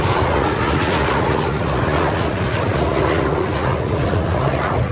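Formation of jet aircraft flying overhead, their engines a loud, steady rush of noise.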